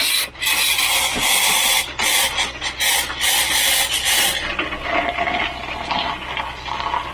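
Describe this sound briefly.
Steady low hum of an idling truck engine.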